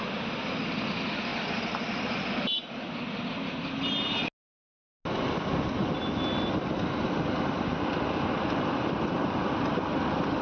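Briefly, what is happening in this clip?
Steady engine and tyre noise of highway traffic, heard from a moving vehicle.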